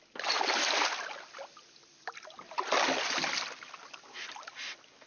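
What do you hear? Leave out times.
Hooked Atlantic halibut thrashing at the surface against a boat's side, splashing water in bursts.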